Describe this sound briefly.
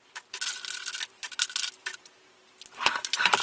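Lipstick cases clicking and clattering against one another as they are picked out of a drawer organiser and gathered by hand, in quick irregular runs of clicks with short pauses between them.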